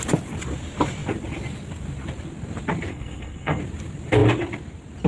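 Hands pressing flour dough around the rim of a metal steamer pot's lid to seal it, with scattered light knocks and taps against the pot. One louder knock comes about four seconds in.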